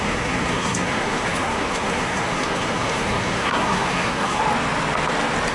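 A thin stream of tap water running into a washbasin, a steady trickle, with a few sharp drip-like ticks about three and a half seconds in and twice more near the end.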